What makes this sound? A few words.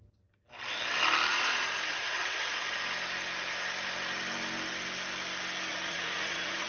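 jigsaw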